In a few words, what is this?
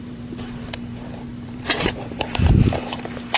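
cat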